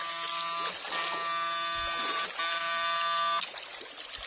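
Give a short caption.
Backpack electrofishing shocker buzzing steadily as its current is keyed into the stream, cutting out and coming back in bursts.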